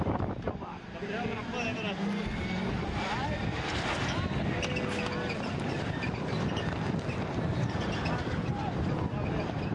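Several rallycross race cars' engines revving hard and changing pitch as the pack slides through a corner, over a steady dense mix of engine noise.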